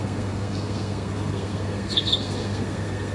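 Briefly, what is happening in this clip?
House sparrows giving scattered short, high chirps.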